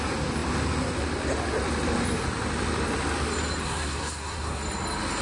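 A loaded Tata 1613 SE truck's diesel engine running steadily as the truck pulls out and turns onto the road at low speed, a continuous low rumble. A thin high whine joins about three and a half seconds in.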